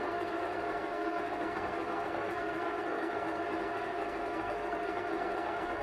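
Cuisinart Gelato & Ice Cream Professional ice cream maker running, its built-in compressor and paddle motor churning vanilla ice cream mix. It gives a steady hum with a constant pitched whine.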